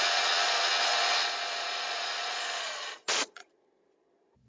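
Milling machine spindle running with a steady whine, then switched off, slowing slightly and stopping about three seconds in, followed by a short clunk.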